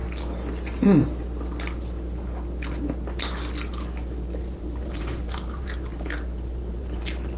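Close-up eating sounds: scattered wet mouth smacks and clicks from chewing a sauce-soaked potato, with a short falling vocal sound about a second in.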